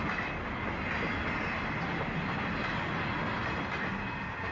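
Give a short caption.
Freight train of boxcars and tank cars rolling past, a steady rumble with the steel wheels clacking over rail joints.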